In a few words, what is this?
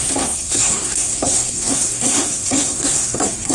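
stirring pan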